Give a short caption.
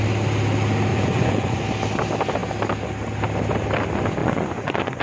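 Passenger speedboat running at speed: a steady low engine drone under the rush of the wake and wind buffeting the microphone.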